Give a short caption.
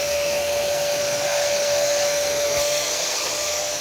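Hoover PowerDash GO pet spot cleaner's suction motor running with a steady whine and hiss as its hand tool is worked over damp carpet.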